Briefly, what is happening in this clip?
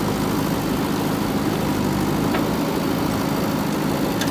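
JCB 3DX Super backhoe loader's diesel engine running steadily as the backhoe arm digs. Its note dips and recovers a few times under the hydraulic load, with a steady higher whine above it.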